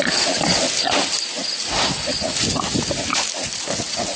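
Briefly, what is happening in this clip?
A sow and her newborn piglets grunting in many short, irregular calls in quick succession, as the sow guards the litter.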